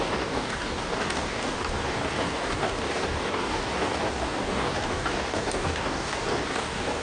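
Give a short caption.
Steady rain falling.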